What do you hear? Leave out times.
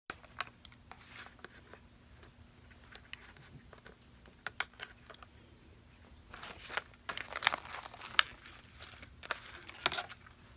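Nail clippers snipping the plastic ties on a cardboard-backed cat toy package: a few sharp, widely spaced clicks, with rustling and crinkling of the card and plastic between them.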